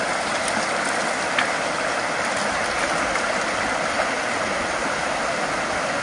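Shallow creek running over rocks, a steady rush of water that cuts off suddenly near the end.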